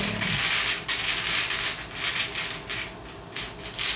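Tarot cards being shuffled by hand: a quick run of papery slaps and rustles that thins out and fades near the end.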